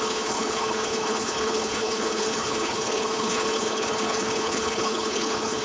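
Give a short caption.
Film projector motor running with a steady whir and hum that holds one pitch throughout.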